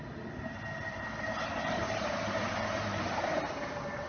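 A Turbo diesel multiple unit passing by on the far line, its engine and wheel-on-rail noise growing louder to a peak about two to three and a half seconds in, then fading as it goes.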